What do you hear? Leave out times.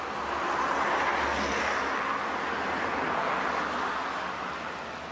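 Road noise of a car on the move.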